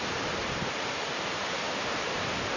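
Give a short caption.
Small waterfall pouring down a rock chute into a plunge pool, heard close to the falling water: a steady, loud rush of water.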